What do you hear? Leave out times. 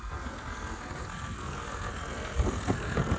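Toyota LandCruiser engine running at idle, a steady low note with louder, uneven stretches now and then.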